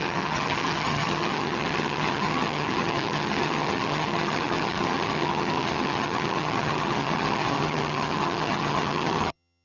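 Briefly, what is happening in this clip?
Steady rushing roar of whitewater rapids churning through a standing wave.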